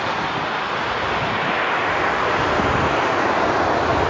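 Distant jet engine noise of a landing Airbus A380 on its rollout: a steady rushing roar with a low rumble under it, growing slightly louder through the second half.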